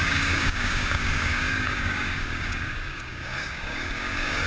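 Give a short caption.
Honda CRF450 motocross bike's single-cylinder four-stroke engine, heard onboard, revving up and down again and again as it accelerates out of turns and shifts through the gears.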